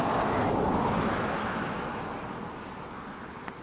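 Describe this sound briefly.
A car passing on a road.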